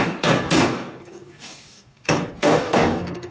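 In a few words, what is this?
mallet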